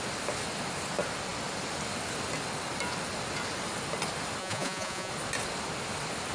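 Onions frying in a cast iron skillet on a canister gas stove: a steady hiss of sizzling and burner, with a metal spatula clinking and scraping against the pan a handful of times.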